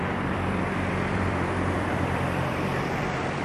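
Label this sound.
traffic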